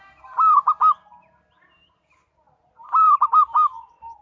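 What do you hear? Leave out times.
Zebra dove (perkutut) cooing loudly.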